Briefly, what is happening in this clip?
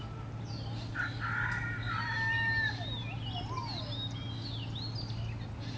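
Outdoor farm ambience: many small birds chirping throughout over a steady low hum.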